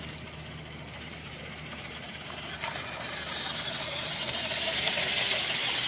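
Radio-controlled model military truck driving over sandy dirt: its small electric motor and gearbox whine and its tyres hiss over the sand. It gets louder as it passes close by about four and a half to five and a half seconds in, then fades.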